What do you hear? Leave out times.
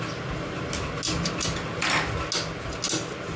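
Scattered light metallic clicks and taps.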